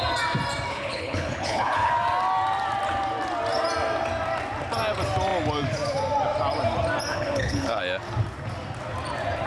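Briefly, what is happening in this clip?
Game sound in a basketball gym: a basketball bouncing on a hardwood court, with players' and spectators' voices calling out in the echoing hall.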